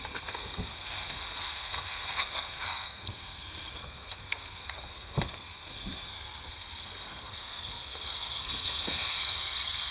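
Horn phonograph running: a steady hiss of record surface noise with scattered clicks and crackles, getting louder near the end.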